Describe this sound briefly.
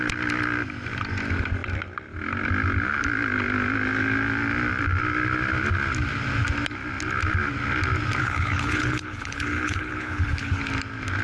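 Race quad's engine heard from a camera mounted on the machine, at race pace, its pitch rising and falling as the throttle and gears are worked.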